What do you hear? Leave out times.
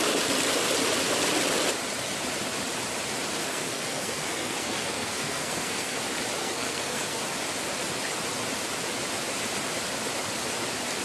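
Stream water rushing steadily.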